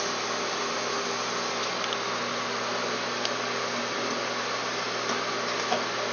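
Steady hum and hiss of a bathroom exhaust fan, with a few faint clicks over it.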